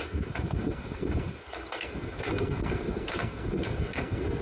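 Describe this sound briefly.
Irregular light clinks and taps of a cooking tray and pieces of meat being handled and arranged in a countertop oven's pot.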